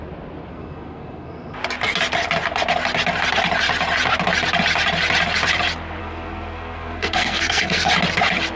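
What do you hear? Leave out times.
Camp coffee gear being handled.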